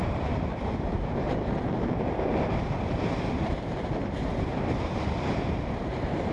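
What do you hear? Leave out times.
Steady, loud wind rushing over an action camera's microphone during a paraglider flight.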